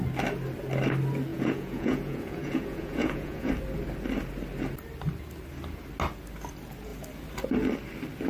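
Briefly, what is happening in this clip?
Biting into and chewing a block of chalk close to the mouth: sharp, irregular crunches with softer chewing between them.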